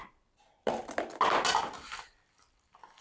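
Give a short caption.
Wrapped sweets being dropped into a bowl, clattering and rustling in three short bursts.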